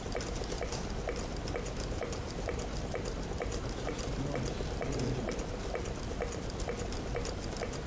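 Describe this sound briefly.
Meccano-built Stirling engine running.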